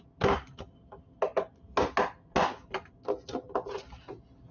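A stylus and cardstock on a scoring board: a string of short, sharp taps and clicks as the card is scored and shifted on the board. The loudest come about half a second in and around two and a half seconds in.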